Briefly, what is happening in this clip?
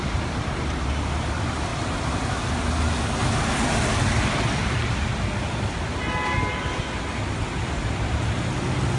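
City street traffic with tyres hissing on wet pavement: a steady wash of passing cars and engines.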